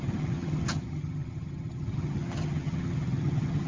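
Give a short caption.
Steady low mechanical rumble.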